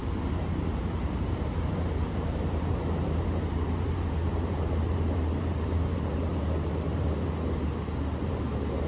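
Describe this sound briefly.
Pacific surf breaking and washing up a sandy beach: a steady rushing noise with a deep low rumble.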